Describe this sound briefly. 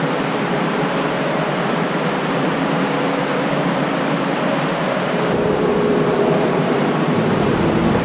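Fast, high river rushing over rocks in white water, a steady even rush of water noise.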